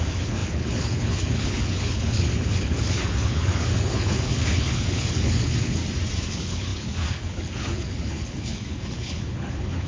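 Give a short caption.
Covered hopper cars of a CSX manifest freight train rolling past close by: a steady rumble of steel wheels on the rails, with scattered clicks and rattles as the wheels pass.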